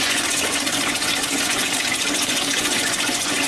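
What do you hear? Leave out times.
Washing-machine motor spinning with a steady hum, over a continuous hiss of water spraying inside the plastic bottles. The sound holds even and unbroken throughout.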